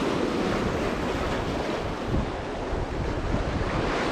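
Surf washing along a rocky seashore with wind rumbling on the microphone, a steady noise.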